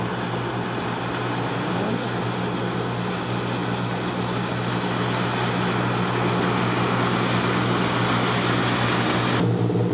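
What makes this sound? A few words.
motorboat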